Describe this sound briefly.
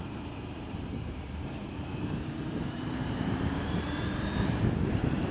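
Triumph Tiger 900 GT Pro's three-cylinder engine running at low road speed, heard from the rider's seat.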